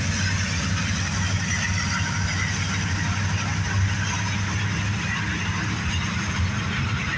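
Freight train passing close by: steady rumble and rattle of double-stack intermodal well cars rolling over the rails, under the low drone of diesel locomotives pulling away.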